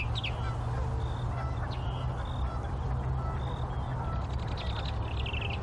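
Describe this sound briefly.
Small songbirds chirping in quick repeated trills over a steady low hum.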